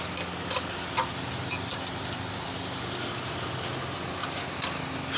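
Scattered light clicks and taps of hand work, about five in all, over a steady low motor hum, with a short squeak near the end.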